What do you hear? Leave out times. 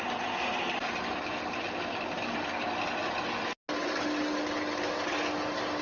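Electric chaff cutter running with a steady hum, with several louder rough bursts as carrots and potatoes are fed in and chopped.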